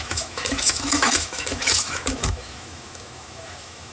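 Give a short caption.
Wire whisk clinking and scraping against a glass bowl as thick cheesecake batter is mixed by hand.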